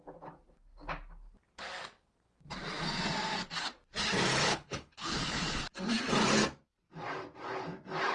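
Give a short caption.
Hands handling and sliding the wooden parts of a homemade angle-grinder sliding stand on a workbench.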